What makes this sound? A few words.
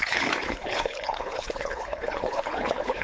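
water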